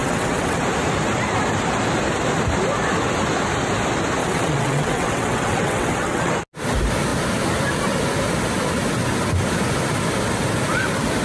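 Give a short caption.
Steady rushing of several small waterfalls spilling over a rock ledge into a pool.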